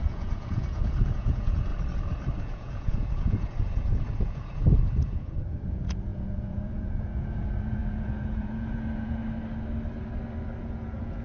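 Boat engine running with wind buffeting the microphone and a sharp thump about four and a half seconds in, then settling into a steady low idle.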